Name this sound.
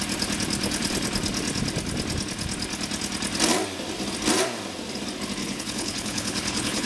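motorcycle engine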